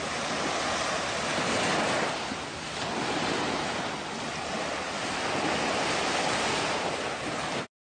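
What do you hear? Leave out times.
Small waves breaking and washing up a sandy beach.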